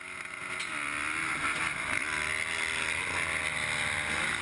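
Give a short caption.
Yamaha YZ250 two-stroke motocross engine revving hard under race load, its pitch repeatedly rising and dropping as it accelerates and shifts, with a steady rush of noise over it. Other dirt bikes run close by.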